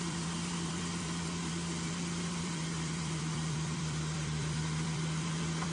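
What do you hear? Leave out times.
Tata tipper truck's diesel engine running steadily with a strong, even hum while its hydraulic hoist tips the loaded bed. Gravel slides out of the tipper body onto the pile as a continuous rushing hiss.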